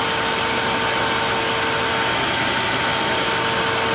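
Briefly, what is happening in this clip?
Hoover WindTunnel 3 High Performance upright vacuum cleaner running steadily at full speed: a loud, even motor whine over a rushing airflow, holding the same pitch.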